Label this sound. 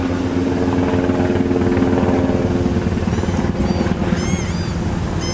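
engine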